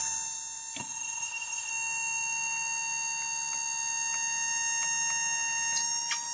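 A machine's steady, high-pitched whine: one unwavering tone that starts abruptly and cuts off suddenly near the end.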